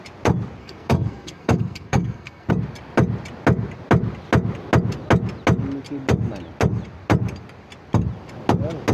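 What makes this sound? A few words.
hammer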